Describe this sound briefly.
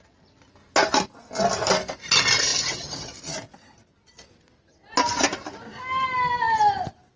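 Water splashing in short bursts as boiled eggs are handled in a metal pan of water and peeled.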